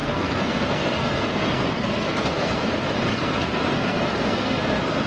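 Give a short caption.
General Motors MEG-11 diesel locomotive hauling a container train across a steel truss bridge.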